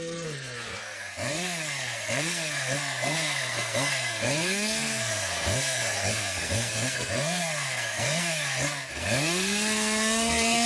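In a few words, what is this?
chainsaw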